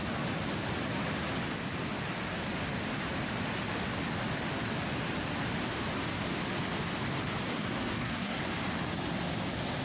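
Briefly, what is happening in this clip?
Waterfall on the Yantic River in flood, swollen by storm rain, pouring over a rock ledge in a loud, steady rush of water.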